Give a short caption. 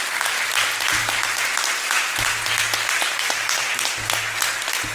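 Audience applauding: a steady patter of many hands, with a regular run of louder, sharper claps from someone close by.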